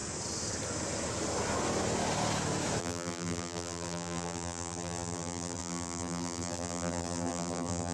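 Low engine hum and road noise swelling about one and a half seconds in and easing off slowly, as of a vehicle passing, over a steady high hiss.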